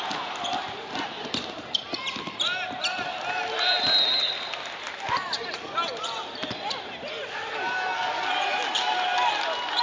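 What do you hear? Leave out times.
Basketball game sound in a gymnasium: a crowd of many voices talking and calling out, with a basketball bouncing on the hardwood court among them.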